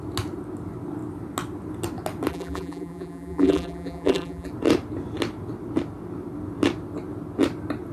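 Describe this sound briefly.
Lumps of Belgorod chalk being bitten and chewed close to the microphone.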